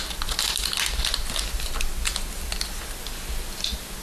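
Small packets being handled and lifted out of a ration tin: a string of irregular light clicks and taps.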